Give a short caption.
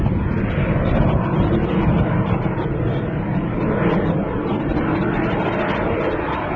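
XCOR Rocket Racer's liquid-oxygen/kerosene rocket engine firing in flight.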